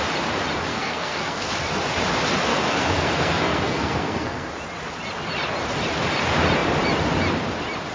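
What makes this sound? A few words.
ocean waves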